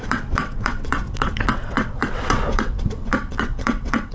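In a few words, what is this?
spoon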